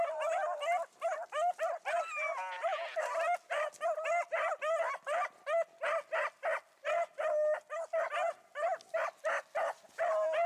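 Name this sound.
beagle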